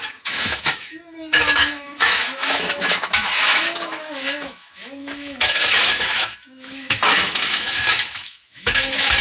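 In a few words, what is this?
shovel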